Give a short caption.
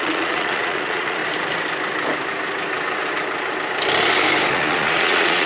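Mahindra Arjun 605 DI 57 HP tractor's diesel engine running steadily.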